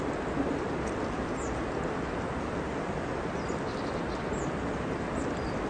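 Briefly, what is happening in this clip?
Steady outdoor background noise with faint, short high chirps of small birds scattered through it.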